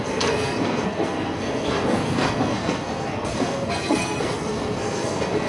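Electric suburban passenger train running past, a steady rumble with its wheels clacking now and then over the rail joints.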